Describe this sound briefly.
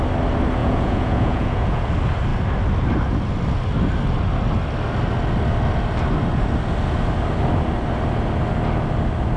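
Steady running noise of a vehicle travelling along a road: a low engine drone with road noise, holding even throughout.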